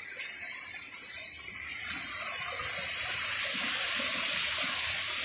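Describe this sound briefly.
Waterfall pouring over rock.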